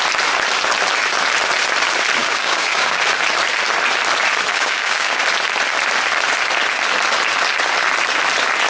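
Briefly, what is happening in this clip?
Audience applauding.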